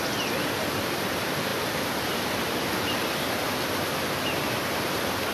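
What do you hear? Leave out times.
Small mountain waterfall cascading over rocks: a steady, unbroken rush of water.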